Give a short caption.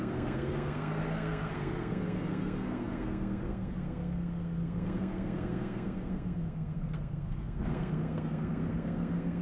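5.7-litre LS1 V8 of a 1968 C10 stepside pickup pulling hard through an autocross course, its pitch rising and falling repeatedly as the driver accelerates, lifts and gets back on the throttle.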